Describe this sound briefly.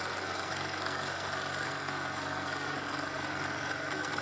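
Vertical milling machine's face mill cutting along the edge of a metal plate, a steady motor hum under the cutting noise.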